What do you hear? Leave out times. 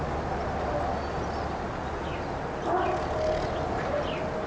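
Outdoor ambience: a steady low rumble with faint, short high chirps now and then.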